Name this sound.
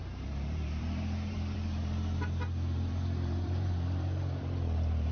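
engine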